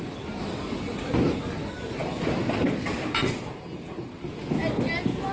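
Bowling ball rolling off a metal bowling ramp and down a wooden lane, a continuous low rumble, with a few sharp knocks.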